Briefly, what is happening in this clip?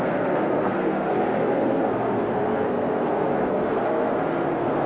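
Race car engines of a field of stock cars running laps together, a loud steady drone with no letup.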